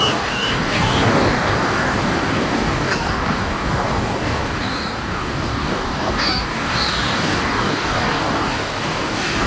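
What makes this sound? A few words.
sea waves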